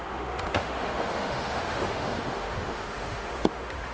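Waves washing steadily onto a beach, with wind rumbling on the microphone. Three short sharp clicks come through: one at the start, one under a second in, and a louder one near the end.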